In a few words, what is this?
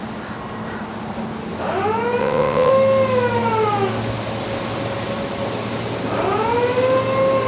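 siren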